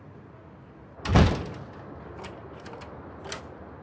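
A car door is pulled shut with one solid slam about a second in, followed by a few faint clicks.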